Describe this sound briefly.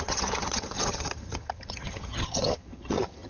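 Person biting and chewing Ruffles Flamin' Hot BBQ ridged potato chips: a steady run of crisp crunches, with a few louder bites.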